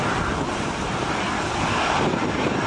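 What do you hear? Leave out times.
Boeing 737 jet airliner on low final approach passing close overhead.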